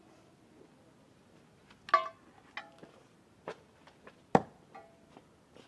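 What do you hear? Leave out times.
Cleaver chopping raw pork on a wooden chopping block.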